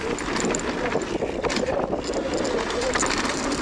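Mountain bike riding down a rough dirt trail: tyres rolling over dirt and loose stones under a steady rushing noise, with frequent rattling clicks from the bike.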